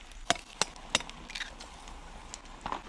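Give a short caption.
Sausage slices and eggs sizzling in a small camping pan.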